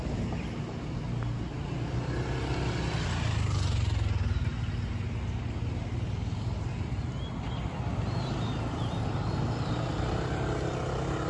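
Street traffic: a steady low rumble, swelling about three and a half seconds in as a vehicle passes close by.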